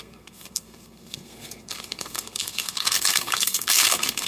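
Foil trading-card pack wrapper crinkling and tearing open. It starts about two seconds in and is loudest near the end.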